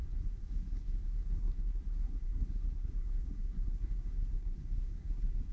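Steady low rumble of a cruise ship's interior, the noise of its machinery and air handling, with a faint steady hum above it.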